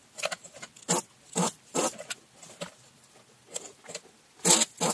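A desoldering iron worked on a small circuit board to pull out an HT7333-A voltage regulator: a scattering of short, sharp clicks and scrapes, with the two loudest close together near the end.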